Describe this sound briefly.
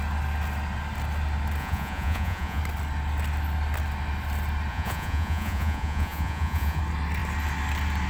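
Steady low diesel rumble of a Mitsubishi motor grader working at a distance.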